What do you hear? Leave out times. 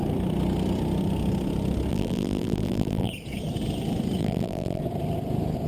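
Go-kart engine running hard under racing, its pitch rising and falling as the kart speeds up and slows.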